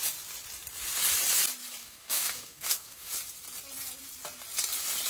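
Dry leaves and dry plant stalks rustling and crackling as they are pulled out and broken by hand, with several sharp snaps scattered through it.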